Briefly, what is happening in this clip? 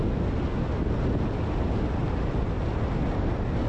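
Steady wind buffeting the microphone of a camera on a moving car, mixed with road rumble, heavy and low.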